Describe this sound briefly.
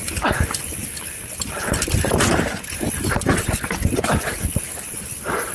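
Mountain bike rattling and knocking as it is ridden down a rough dirt singletrack over roots and ruts, with irregular clatter from the bike over a steady hiss of tyres and rushing air.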